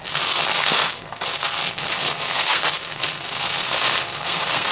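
Paper and card crinkling and rustling close to the microphone as a handmade paper pocket and its paper contents are handled, with a couple of sharper crackles.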